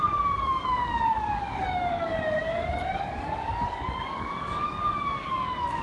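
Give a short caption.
Hungarian police car siren running through its tones.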